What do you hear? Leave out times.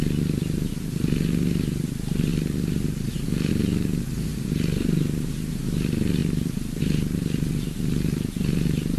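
A domestic cat purring steadily, the low purr swelling and easing in an even rhythm with its breathing.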